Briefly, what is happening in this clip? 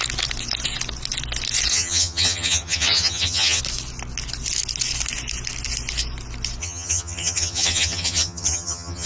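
Baseball card pack wrappers crinkling and tearing as 2022 Diamond Kings packs are opened by hand, with cards being handled and shuffled.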